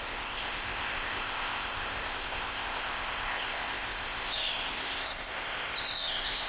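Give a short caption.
Steady rush of a waterfall.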